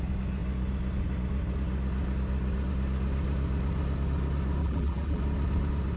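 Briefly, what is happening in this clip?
Sport motorcycle engine running steadily at a slow cruise, heard from a camera on the bike.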